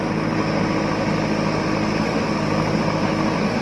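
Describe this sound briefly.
JCB 3DX backhoe loader's diesel engine running steadily under load as the backhoe arm digs and dumps soil, with a higher engine tone that comes and goes at times over a steady hiss.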